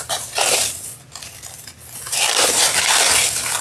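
Wired ribbon loops of a large bow being pulled and fluffed by hand: scratchy rustling and crinkling, in a few short bits, then a pause, then a longer, louder stretch near the end.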